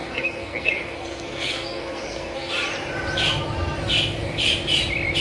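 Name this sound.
birds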